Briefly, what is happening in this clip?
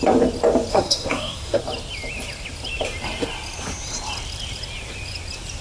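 Birds chirping faintly over near silence.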